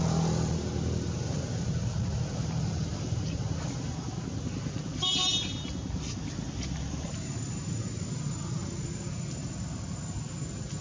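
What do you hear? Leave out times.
Steady outdoor road-traffic noise.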